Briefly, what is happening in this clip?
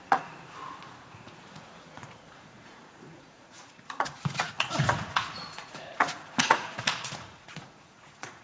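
Table tennis rallies.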